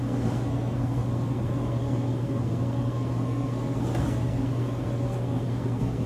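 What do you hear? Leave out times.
Steady hum of commercial kitchen equipment, a low drone with a faint higher whine.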